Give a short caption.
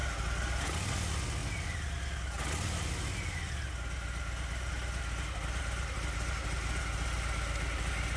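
A 2023 Harley-Davidson Fat Boy's Milwaukee-Eight 114 V-twin, on its stock exhaust, idling steadily.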